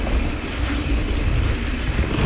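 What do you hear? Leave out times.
Mountain bike riding fast over a rough dirt road: wind buffeting the microphone and the tyres crunching over gravel, with the bike rattling and clicking on the bumps.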